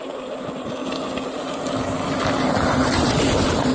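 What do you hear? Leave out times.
A loaded bicycle ridden past close by on a dirt road.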